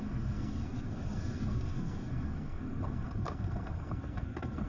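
Steady low rumble, with two sharp light clicks about three and a half and four and a half seconds in as a red plastic bilge pump mount is pressed onto the floor of a plastic cooler.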